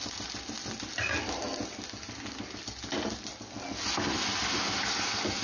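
Butter sizzling on bread in a hot stovetop sandwich toaster on a gas burner, with a few metal clanks as the toaster is handled and folded shut. The sizzle grows denser about four seconds in, and a sharp knock near the end is the loudest sound.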